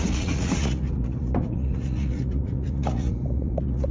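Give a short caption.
Cardboard box being handled on a counter.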